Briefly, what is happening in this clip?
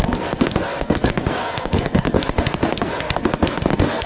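Fireworks display: shells bursting with bangs and crackling.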